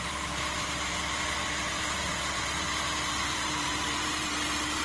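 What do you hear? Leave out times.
Maxxi Bimo 102 crawler combine harvester's diesel engine running steadily at a constant pitch as the machine creeps forward under its own power.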